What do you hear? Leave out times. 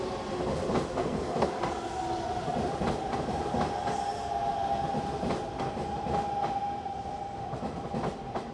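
Electric commuter train running slowly past at close range, its wheels clicking repeatedly over rail joints and points.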